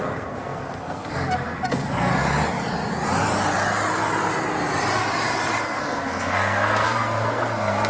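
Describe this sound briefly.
Off-road 4x4's engine running.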